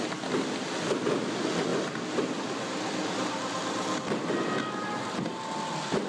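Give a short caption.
Stadium fireworks.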